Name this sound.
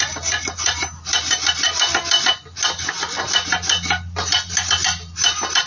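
wood scraping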